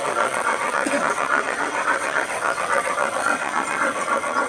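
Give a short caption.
G-scale model Challenger steam locomotive hauling a long freight train, with a rapid, even chuffing and the sound of the wheels rolling on the rails.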